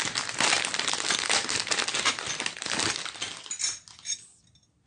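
A clear plastic packet being crinkled and rustled by hand as bangles are pulled out of it. The crackling stops about three and a half seconds in.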